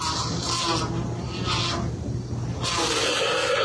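Rubbing and scraping handling noise on the microphone of a hand-held recording device as it is moved and operated, in uneven rustling stretches over a faint steady low hum.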